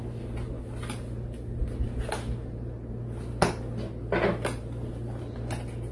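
Small cardboard box handled and set down on a stone countertop: a few scattered light taps and scuffs, the sharpest a little before the middle, over a steady low hum.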